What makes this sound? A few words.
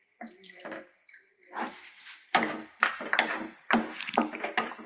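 spatula stirring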